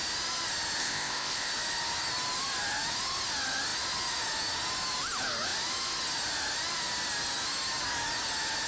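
FPV quadcopter's electric motors and propellers whining loudly, the pitch rising and falling with the throttle, with a sharp drop and quick recovery about five and a half seconds in.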